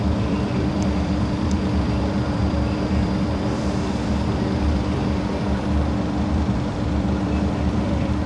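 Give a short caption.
Steady running noise of automated factory machinery, with a constant hum under it.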